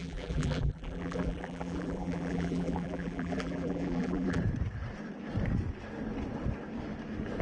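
Mountain bike rolling along a dirt singletrack, tyres on the ground with wind on the microphone, and a few low thumps and rattles as the bike goes over roots and bumps.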